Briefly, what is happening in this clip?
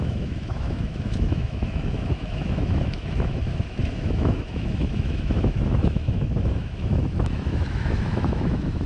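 Wind rumbling over the microphone of a camera on a moving bicycle, a steady low roar.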